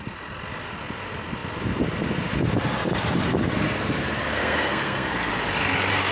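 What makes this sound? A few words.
vehicle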